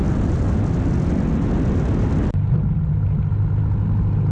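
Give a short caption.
Wind rush and engine noise of a Sonex light aircraft, heard from a camera mounted outside on the plane, through final approach and the landing rollout.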